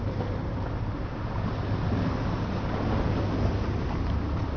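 Steady wind rumbling on the microphone over the wash of sea waves against the rocks.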